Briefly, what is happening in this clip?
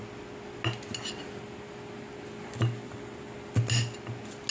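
Small kitchen knife slicing through bitter gourd and tapping on a plastic cutting board.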